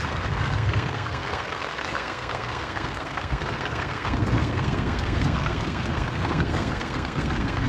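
Steady hiss with a low rumble beneath it.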